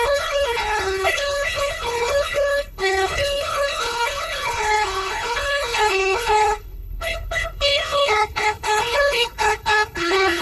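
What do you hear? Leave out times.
Bus telolet basuri horn, a multi-tone air horn, playing a continuous tune of short notes that step up and down, over the low rumble of the bus engine.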